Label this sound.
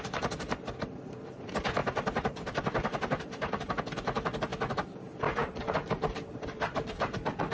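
knife chopping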